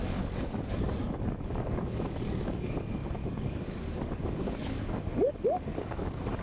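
Wind buffeting the microphone of a camera riding on a moving motorcycle, over a steady rumble of engine and road noise. About two-thirds of the way through come two short rising tones in quick succession, the loudest sounds in the stretch.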